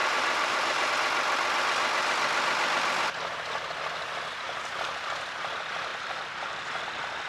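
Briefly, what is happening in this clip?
Ford 8210 tractor's six-cylinder diesel engine running steadily close by, loud and even.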